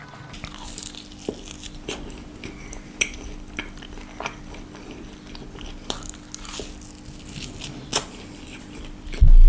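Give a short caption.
Close-miked biting and chewing of crisp thin-crust Margherita pizza, with many small crunches throughout.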